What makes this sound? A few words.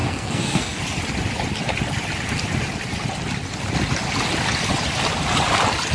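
waves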